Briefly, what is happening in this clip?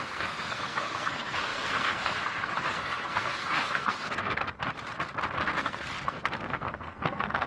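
A car driving at speed, with wind rushing past and buffeting the microphone over the road noise in uneven gusts.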